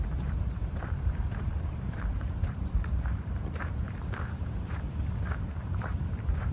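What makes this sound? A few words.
footsteps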